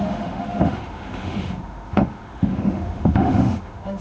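Wooden parts of a storage box and loose timber battens being shifted on a van floor: scraping and knocking of wood on wood and floor, with a sharp knock about two seconds in and a louder spell of scraping near the end.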